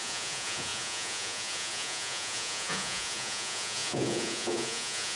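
Bacon sizzling steadily in a frying pan, frying in its own fat without oil. Two short, louder sounds come about four seconds in.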